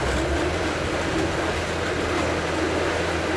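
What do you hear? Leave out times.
Truck-mounted Highway HHF pressure digger drilling into rocky ground, its power unit running steadily under load. A heavy, even mechanical rumble with a constant low hum.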